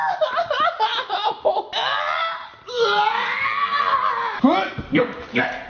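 A man crying out in pain and laughing as he rolls over Lego bricks, with long drawn-out wails: one at the start and a longer one from about halfway through.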